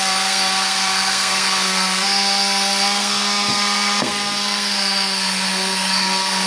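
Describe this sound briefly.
Electric orbital sander running steadily with a constant hum, sanding a steel sledgehammer head with about 80-grit paper to take out scratches.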